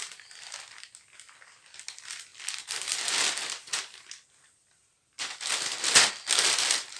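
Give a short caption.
Clear plastic packaging sheet crinkling as hands smooth it and fold it around a bundle of clothes, in irregular bursts with pauses between.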